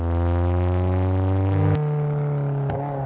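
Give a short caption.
Renault Clio 16V's 1.8-litre 16-valve four-cylinder engine, breathing through a full Group A exhaust, running hard on a race track.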